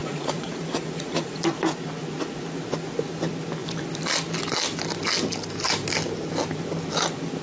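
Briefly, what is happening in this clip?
A person biting and chewing crisp romaine lettuce close to the microphone.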